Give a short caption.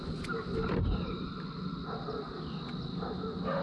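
Steady electric hum of a bass boat's bow-mounted trolling motor.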